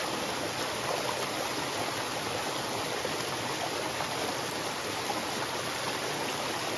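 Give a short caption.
Mountain stream rushing over rocks, a steady wash of running water.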